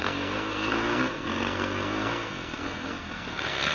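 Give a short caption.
Off-road racing motorcycle engine revving up and down repeatedly as the rider works the throttle along a rough woods trail, with knocks and rattles from the bike bouncing over the ground.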